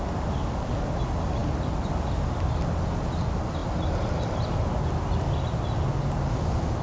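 Outdoor background: a steady low rumble with faint, short high chirps scattered through it.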